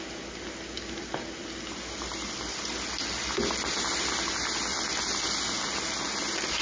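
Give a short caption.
Battered chicken skin deep-frying in a pan of hot oil.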